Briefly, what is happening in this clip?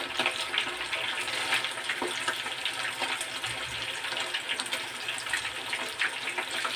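Breaded chicken cordon bleu deep-frying in a small saucepan of hot oil: the oil sizzles steadily, thick with small crackling pops.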